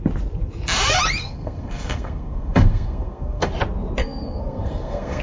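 A shed door scraping as it is pushed open, then a sharp knock about three seconds in and a few smaller clicks, with a short squeak a little after.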